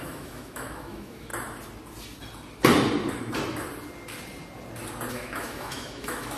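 Table tennis ball clicks in a rally, irregular sharp ticks echoing in a large hall, with one much louder thump near the middle.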